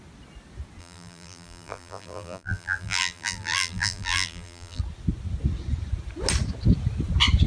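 A golf club striking the ball off the tee: one sharp crack about six seconds in. Before it, a short run of bird-like calls is heard a couple of times in quick succession.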